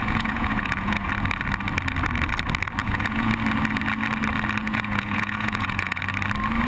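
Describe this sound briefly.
Single-cylinder ATV (quad) engine running close to the microphone, its pitch rising and falling again and again as the throttle is worked while riding, with wind and rattle noise.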